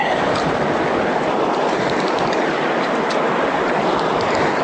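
River water rushing steadily over rocks, an even hiss with a few faint ticks.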